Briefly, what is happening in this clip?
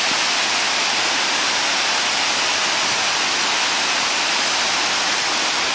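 Urami Waterfall's water falling in a steady, even rush.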